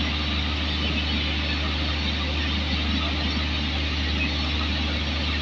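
Steady rushing of water discharging from a fire-protection riser's open landing valves during a flow test at about 80 psi, over a constant low rumble.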